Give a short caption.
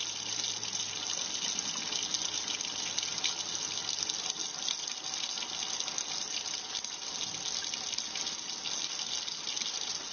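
Kitchen tap running steadily into a stainless steel sink, the water splashing over a red-eared slider turtle held under it.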